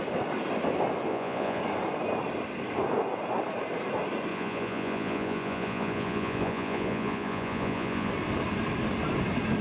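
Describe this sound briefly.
Freight train passing.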